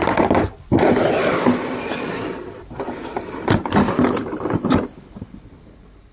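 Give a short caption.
Hands handling a cardboard display box: scraping, rubbing and tapping on the cardboard in a series of separate bursts with short silent gaps, as the box is turned and its lid opened.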